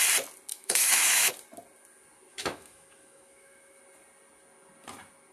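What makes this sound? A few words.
welding arc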